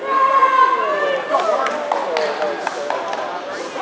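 Voices of spectators chattering across a large gym hall, with several sharp taps in the middle.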